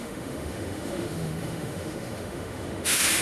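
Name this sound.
hiss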